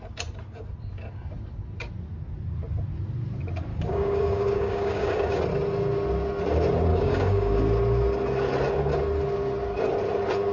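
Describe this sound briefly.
Scattered clicks and light knocks of handling.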